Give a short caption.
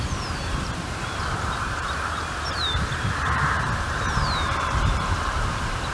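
Wind buffeting the microphone in uneven gusts ahead of a thunderstorm, with birds calling.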